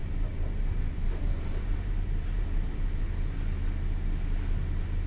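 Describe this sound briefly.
Trawler yacht's diesel engines running steadily at cruising speed, a low, even drone.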